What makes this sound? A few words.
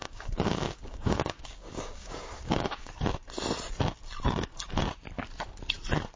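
ice eating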